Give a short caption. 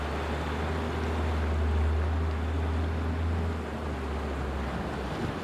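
Isuzu 4WD wading through a flowing river: its engine runs in a steady low drone while water rushes and splashes around the vehicle.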